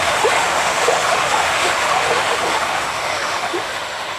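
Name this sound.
birds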